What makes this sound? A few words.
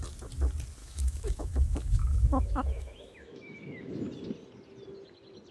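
chicken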